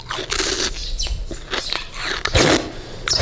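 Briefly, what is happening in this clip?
Biting and crunching into a frozen ice pop, close up, in irregular crackly bites.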